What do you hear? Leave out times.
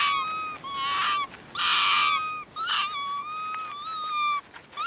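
A pair of arctic foxes calling back and forth in a duet: a quick run of short yapping barks.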